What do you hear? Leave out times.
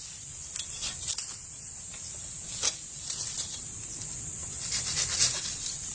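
Dry leaf litter and twigs crackling and rustling in irregular short snaps as a person shifts about and handles the stems of a lantana shrub, over a steady high hiss.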